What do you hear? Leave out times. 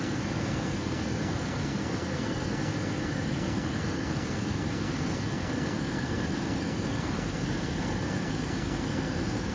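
Touchless automatic car wash machine (RoboWash LK101KP) running: a loud, steady rushing noise with a thin, constant whine.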